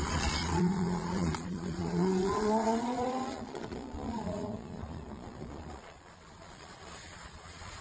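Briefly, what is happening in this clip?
Lamborghini Huracán V10 engine accelerating hard.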